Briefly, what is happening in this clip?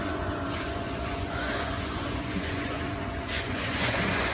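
Beach ambience: wind on the microphone and small waves at the shore, with the steady drone of a distant speedboat engine.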